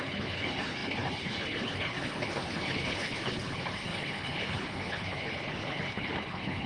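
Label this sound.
train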